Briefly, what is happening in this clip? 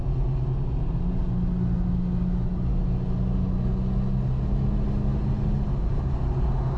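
Car driving at highway speed, heard from inside the cabin.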